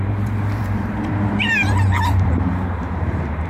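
Silver fox giving a short, high-pitched wavering squeal in two quick parts, about one and a half seconds in, during rough play between two foxes. A steady low hum runs underneath.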